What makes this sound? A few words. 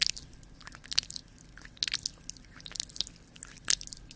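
wet clicks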